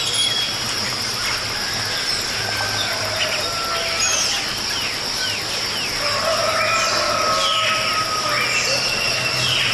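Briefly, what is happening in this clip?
Woodland ambience.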